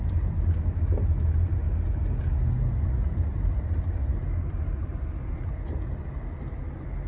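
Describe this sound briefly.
Truck's engine and tyres running with a low rumble inside the cab while driving on a snow-packed road. The sound dies down gradually as the truck slows in traffic.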